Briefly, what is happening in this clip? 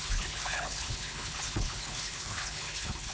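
Water sloshing and dripping as a small hand net is moved among koi fry in a shallow plastic tub, with a few light knocks and a steady low hum underneath.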